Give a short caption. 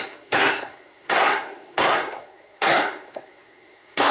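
Aluminium beer can with a tight-fitting 3D-printed PLA cylinder inside, knocked down onto a wooden tabletop about a dozen times to force the cylinder home.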